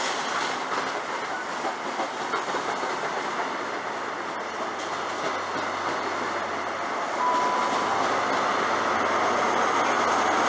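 Passenger train running along a station platform with a steady rumble and wheel noise, and a brief high squeal about seven seconds in. Near the end a train passes close and fast, growing loudest at the very end.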